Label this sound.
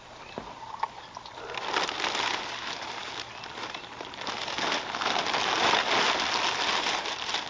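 paper bag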